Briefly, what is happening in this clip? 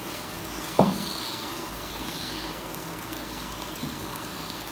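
Eggs over a potato mixture cooking gently in a non-stick frying pan on low heat, a soft steady sizzle, while a wooden spatula spreads the yolks.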